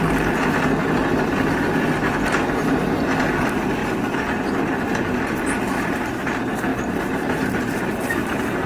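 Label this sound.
forge, hammer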